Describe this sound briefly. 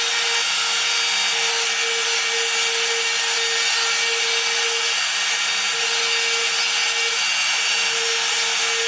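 Trim router spindle on a LowRider 2 CNC running at speed, its bit cutting a thin fibreboard sheet: a loud, steady high whir and hiss over a strong hum that wavers and breaks briefly now and then as the machine moves the router.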